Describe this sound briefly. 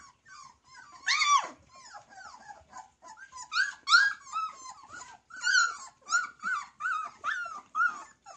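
A litter of young Collie–Saint Bernard–Great Pyrenees cross puppies crying, many short high-pitched whimpers and yips overlapping, with a few louder squeals.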